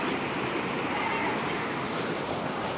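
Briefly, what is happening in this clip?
Flash-flood water rushing fast over a street, a steady loud churning roar without a break.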